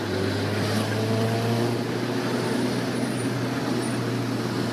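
Jeepney's diesel engine running while driving, heard from the front of the cab over steady road and wind noise; the engine note climbs slowly in the first couple of seconds.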